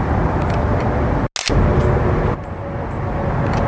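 Steady outdoor background noise, briefly cut off about one and a half seconds in where the recording breaks and restarts, then a little quieter about a second later.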